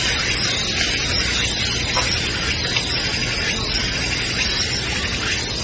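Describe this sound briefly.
Steady high hiss of forest ambience, with light rustling as leafy side twigs are pulled and broken off a felled green bamboo pole by hand.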